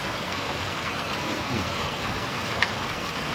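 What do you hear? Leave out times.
Steady rain falling, an even sound that holds without a break.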